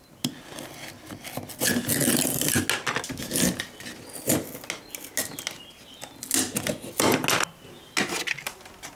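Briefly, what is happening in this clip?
Hands-on cooking work: irregular knocks, clatters and scrapes of kitchenware being handled.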